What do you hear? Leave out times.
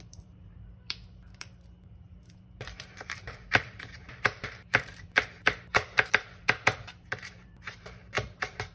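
Kitchen knife chopping green onion and leek on a wooden cutting board.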